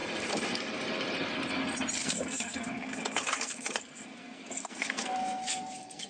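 A 2014 Chevy Silverado being switched off, with rustling and keys jangling. The running noise drops away about four and a half seconds in, and a steady single-pitch chime sounds for about a second.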